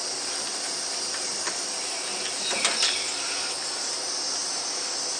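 Steady high-pitched insect chorus, with a cloth rag rubbing over the plastic hood of a lawn tractor to buff off polish, and a few light clicks.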